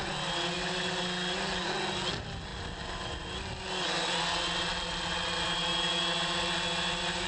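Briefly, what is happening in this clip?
DJI Phantom 3 quadcopter's motors and propellers buzzing in flight.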